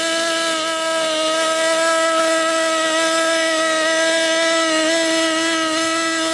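Crashed RC helicopter's small model engine running on at a steady high speed, an even high-pitched whine; the engine has not been shut off after the crash.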